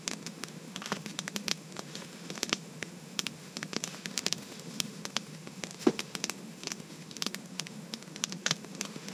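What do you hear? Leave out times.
Wood campfire crackling, with frequent sharp pops and snaps over a steady low hiss.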